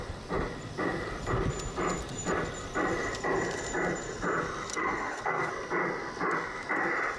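Garden-railway model steam locomotive, Rio Grande No. 205, chuffing steadily at about two chuffs a second, getting louder as it approaches.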